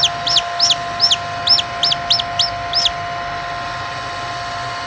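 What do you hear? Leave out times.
Newly hatched chick peeping.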